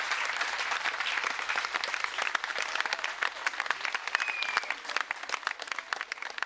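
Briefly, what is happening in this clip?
Audience applauding.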